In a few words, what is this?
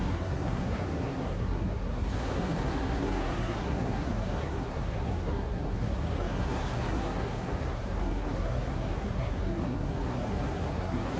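waves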